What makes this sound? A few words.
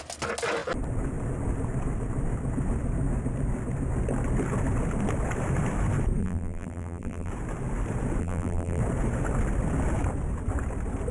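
boat noise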